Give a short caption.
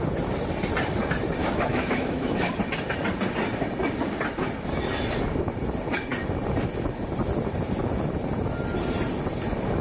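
Passenger express train running on the rails with a steady rumble and wheel clatter.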